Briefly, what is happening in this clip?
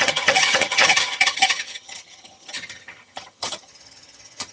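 Super Nudge Gambler 2 fruit machine playing several games: each spin brings a low motor hum of the reels turning and a run of sharp mechanical clicks as the reels and nudge gamble reel stop.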